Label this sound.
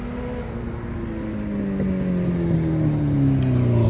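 motorcycle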